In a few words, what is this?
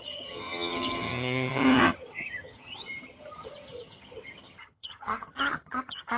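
cow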